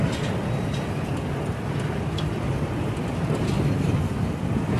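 Freight train cars rolling past at speed: a steady low rumble of steel wheels on rail, with a few faint clicks.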